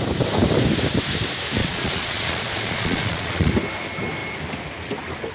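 Wind buffeting the microphone over the rush of water past a small wooden boat under way, easing off somewhat toward the end.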